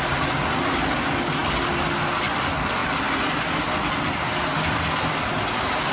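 Roco H0 class 35 model steam locomotive and its coaches running on the track: a steady rolling rumble of metal wheels on the rails with a faint motor hum and occasional faint clicks.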